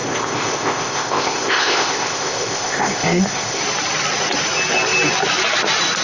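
A steady high-pitched insect chorus, a continuous drone, with scattered light clicks and rustles; the sharpest click comes about four and a half seconds in.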